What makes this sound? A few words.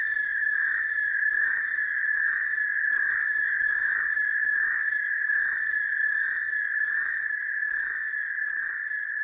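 ringing tone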